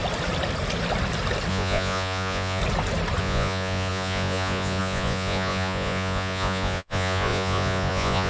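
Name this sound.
stream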